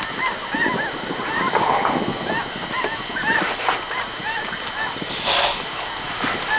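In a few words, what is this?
geese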